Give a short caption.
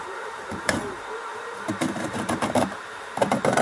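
Aluminium cover plate sliding into the grooves of an extruded aluminium amplifier case.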